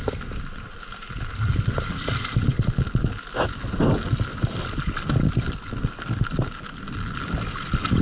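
Stand-up paddleboard paddle strokes, the blade dipping and pulling through the water in uneven strokes, with wind buffeting the microphone as a low rumble.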